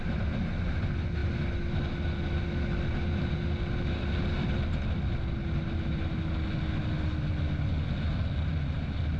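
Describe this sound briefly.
Yamaha FZ6 inline-four motorcycle engine running at road speed under a heavy rush of wind on the microphone.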